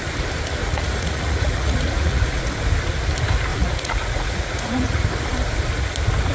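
Shallow stream running over rocks, a steady watery rush with a low rumble, broken by a few scattered sharp clicks.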